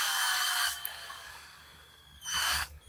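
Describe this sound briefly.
Cordless drill motor run in short bursts to spin its keyless chuck shut on a masonry bit held in the jaws.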